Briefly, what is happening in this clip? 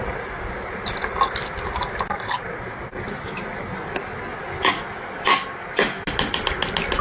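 Wooden chopsticks beating egg yolks in a ceramic bowl.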